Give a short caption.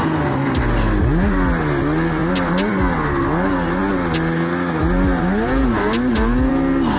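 Snowmobile engine running under constantly changing throttle.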